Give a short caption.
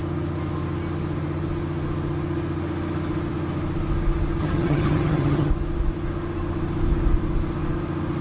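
An engine idling with a steady, even hum.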